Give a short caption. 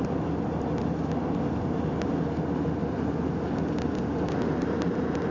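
Airliner cabin noise in cruise flight: jet engines and airflow heard from inside the cabin as a steady low rumble that doesn't change.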